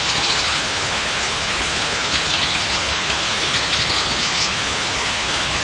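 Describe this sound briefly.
River water running over rocks: a steady, unbroken rush with no pauses or changes.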